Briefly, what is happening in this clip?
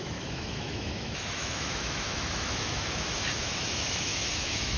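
Steady rush of a mountain waterfall's falling water.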